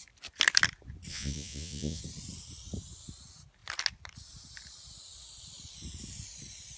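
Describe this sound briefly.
Aerosol can of Plastidip rubber coating spraying in long hissing passes broken by short pauses.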